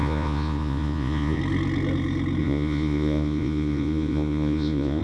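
Tuned VW Golf 7R fitted with an Audi RS3 2.5-litre turbocharged five-cylinder engine, idling steadily at the start line through its quad-tip exhaust.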